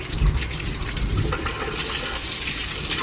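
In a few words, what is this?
water tap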